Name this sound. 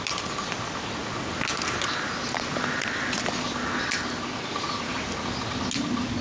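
clicks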